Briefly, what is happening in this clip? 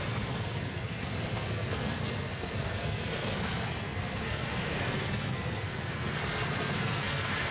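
Double-stack intermodal freight cars rolling past at steady speed: a continuous loud rumble of steel wheels on the rails.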